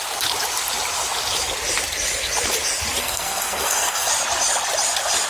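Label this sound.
rushing noise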